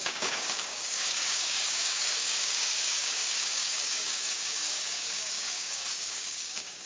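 Ground-firework pinwheels burning, their fire fountains (gerbs) spraying sparks. A few sharp cracks as they catch, then a loud, steady hiss for about six seconds that dies away just before the end.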